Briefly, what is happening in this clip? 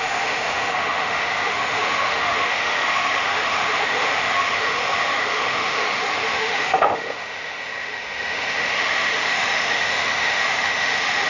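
Large sawmill band saw running and cutting through a log, driven by a stationary engine: steady loud machine noise with a constant high tone.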